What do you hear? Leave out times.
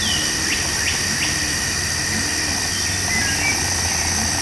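Field ambience of insects calling in steady, even high trills like crickets.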